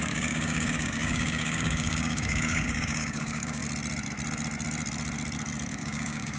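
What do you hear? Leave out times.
Moki S180 five-cylinder radial engine of a large RC F4U Corsair running at low taxi throttle, its pitch swelling and dipping a little with small throttle changes.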